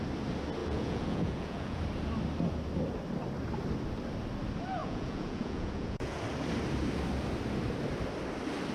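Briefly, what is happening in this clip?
Whitewater rapids rushing and churning around an inflatable raft, a steady loud roar of water. For the first part, wind buffets the microphone with a low rumble.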